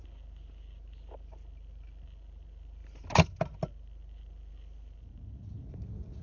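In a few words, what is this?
keys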